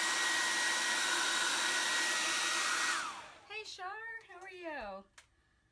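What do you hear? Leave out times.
Handheld hair dryer running steadily with a high whine, heat-setting freshly screen-printed ink on a placemat.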